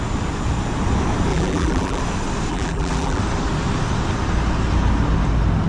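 City street ambience: a steady low rumble of road traffic that grows slightly louder toward the end.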